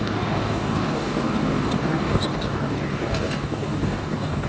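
An engine running steadily close by, a constant low hum with no change in pace.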